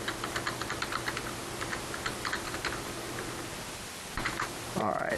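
Typing on a computer keyboard: a quick, uneven run of keystrokes for about three and a half seconds, then a couple more keystrokes near the end, where a man's voice comes in.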